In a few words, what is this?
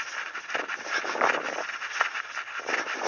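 running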